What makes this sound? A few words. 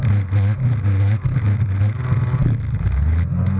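jet ski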